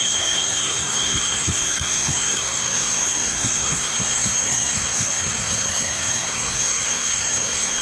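Soft, irregular low knocks of a machete blade working thin plant stems as they are split into fine strips, with one sharper click about one and a half seconds in. A steady high-pitched drone of forest insects runs underneath.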